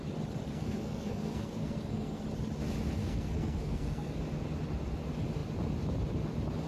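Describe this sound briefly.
Small boats' outboard motors running at speed, a steady hum over water rushing past the hull and wind on the microphone.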